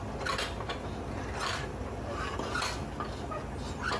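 Sharp metal clinks and knocks, about five of them at irregular intervals, as a heavy steel flywheel with a ring gear is shifted and steadied by hand. The loudest is a quick double clink about half a second in.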